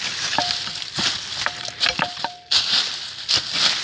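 A small pick chopping into forest soil and dry leaf litter: a run of sharp strikes with rustling leaves between them. A metal detector's steady tone sounds twice in short stretches, the signal of a buried metal target.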